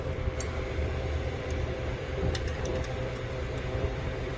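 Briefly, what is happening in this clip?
Steady mechanical hum holding a few constant tones, like a running fan or air-conditioning unit. Over it come a few faint light metal clicks as a small Allen screw is turned with a hex key in an aluminium carburetor adapter.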